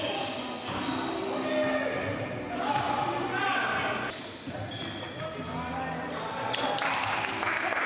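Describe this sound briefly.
Live sound of an indoor basketball game echoing in a large gym: a ball bouncing on the hardwood court and players' indistinct voices calling out.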